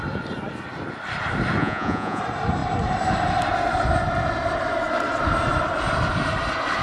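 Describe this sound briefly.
Jet turbine of a giant-scale RC F-15 Eagle model in flight: a steady high whine whose pitch swoops down and up as the jet passes.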